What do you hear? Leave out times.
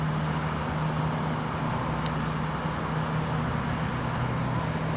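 Steady road traffic noise with a constant low engine hum underneath.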